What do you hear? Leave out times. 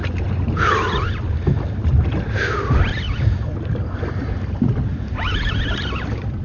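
Wind on the microphone and water lapping at a small boat's hull make a steady low rumble, with several short rushes of higher noise spread through.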